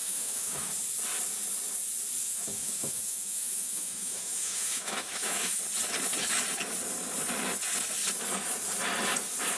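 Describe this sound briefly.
Steady hiss of an oxy-fuel torch flame heating a cast exhaust manifold around a broken stainless bolt, to loosen it for removal.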